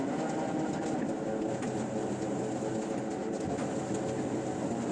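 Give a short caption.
Printing-press machinery running with a steady mechanical drone, with a few sharp clicks scattered through it.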